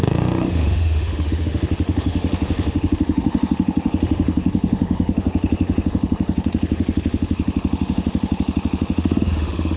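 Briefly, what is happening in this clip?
Honda CRF250F's single-cylinder four-stroke engine running at low revs under load, with the revs rising briefly a few times as the throttle is opened.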